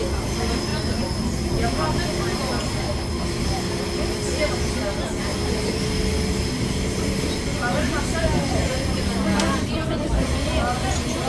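Commuter train running on the rails, heard from inside the passenger car: a steady low rumble of the wheels with thin, steady whines that fade out about seven and a half seconds in. Passengers talk quietly in the background.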